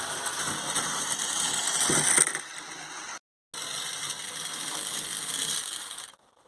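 H0 model steam locomotive's running sound: a hissing, rattling noise that starts abruptly, drops out for a moment about three seconds in, and cuts off about six seconds in.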